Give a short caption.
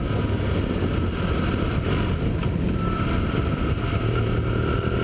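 Motorcycle engine running under way, heard from a camera mounted on the moving bike, with steady wind and road noise; the engine note climbs a few times as the rider accelerates.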